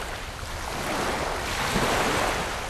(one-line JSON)
{"title": "鎮海村, Baisha Township - Sound of the waves", "date": "2014-10-22 10:04:00", "description": "Sound of the waves, Small beach\nZoom H6 Rode NT4", "latitude": "23.64", "longitude": "119.60", "altitude": "6", "timezone": "Asia/Taipei"}